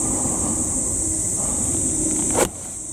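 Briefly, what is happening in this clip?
A pitching wedge strikes a golf ball on a full shot.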